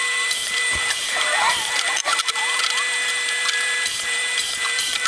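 Woodworking power tools running, a drill and sander among them, with a steady high whine, broken by scattered sharp knocks, one about a second in.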